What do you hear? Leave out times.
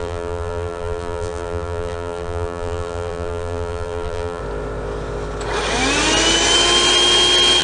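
A steady background hum with several constant tones throughout.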